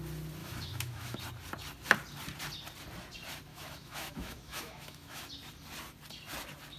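A hand brush scrubbing a dog's wet, soapy fur in repeated short rubbing strokes. A single sharp knock comes about two seconds in.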